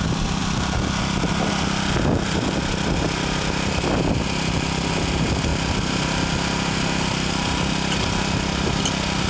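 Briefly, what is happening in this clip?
11 HP Honda gasoline engine of a mini roof cutter running steadily.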